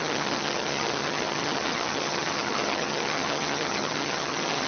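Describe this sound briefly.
White-water rapids of the Zambezi River rushing as a continuous loud, steady noise.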